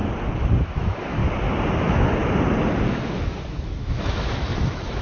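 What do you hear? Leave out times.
Small surf waves breaking and washing up the beach, with wind buffeting the microphone.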